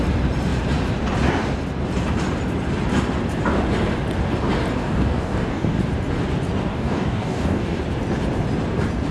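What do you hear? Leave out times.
A freight train's wagons rolling past at steady speed: a continuous noise of wheels on rail with irregular clickety-clack over the rail joints.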